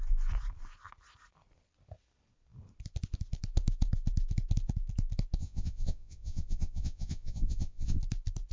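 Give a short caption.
Close-up scratching on the wooden handle of a plunger with a knitted work glove, in rapid, even strokes.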